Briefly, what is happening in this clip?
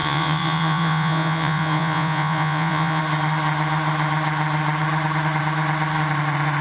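Tricopter's electric motors and propellers droning at one steady pitch, heard from the camera mounted on the craft.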